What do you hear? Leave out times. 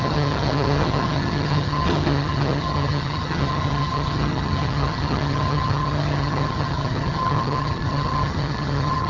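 Washington Metro train running at the platform.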